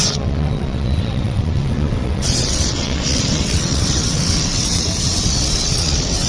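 Handheld steam-wash gun blowing steam onto a car's bodywork: a steady, loud hiss over a low rumble. The hiss drops out for about two seconds near the start, then resumes.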